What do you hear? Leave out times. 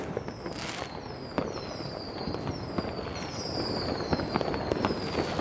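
New Year's Eve fireworks going off all around: a dense crackle of firecrackers and sharp bangs.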